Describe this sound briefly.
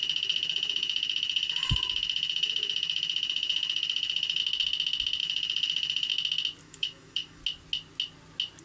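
The Sfiora Double dosimeter's piezo buzzer beeping as calibration values are keyed into it: a high-pitched beep repeating very rapidly, as when a button is held down to scroll a number.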